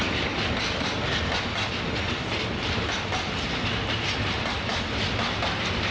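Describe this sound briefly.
060-DA (LDE2100) diesel-electric locomotive with its Sulzer engine running as it hauls a container freight train past.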